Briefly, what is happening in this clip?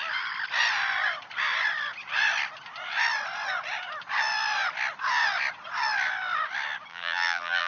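Black-headed gull colony calling.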